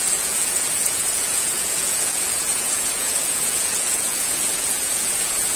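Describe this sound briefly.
Heavy rain falling: a steady, even hiss with no single drops or splashes standing out.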